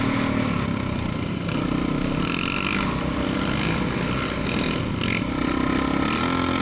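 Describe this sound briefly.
Single-cylinder dirt bike engine heard from the rider's helmet, revving up and dropping back again and again as the throttle is worked along a rough trail, with rattling from the bike over the bumps.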